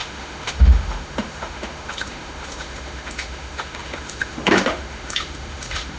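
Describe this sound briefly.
A person slurping Korean ramen noodles in about ten short, separate slurps, with quieter chewing and small clicks between them.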